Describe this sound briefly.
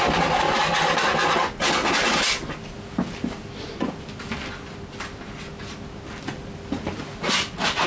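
Palette knife scraping through and spreading thick paint.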